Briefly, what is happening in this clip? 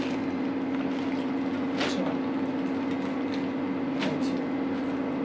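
A thin plastic bag crinkling a handful of times as pieces of raw beef are dropped into it by hand, over a steady low hum.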